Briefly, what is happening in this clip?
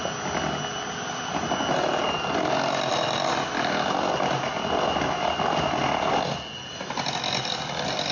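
Electric hand mixer running, its beaters whirring through thin chocolate cake batter in a glass bowl as the hot water.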